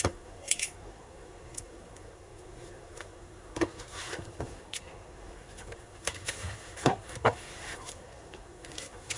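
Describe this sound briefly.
Scattered sharp clicks and short scratchy strokes as a Parker Jotter stainless steel ballpoint pen is handled and its tip drawn across a sheet of paper.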